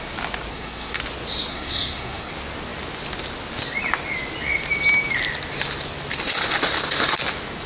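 Pet rabbit digging in loose gravel: a few light clicks of paws on the stones, then, about six seconds in, a burst of scrabbling lasting about a second, with stones rattling and scraping.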